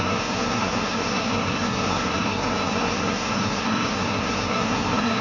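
Steady electrical hum over a faint hiss, unchanging throughout: background noise of the recording setup.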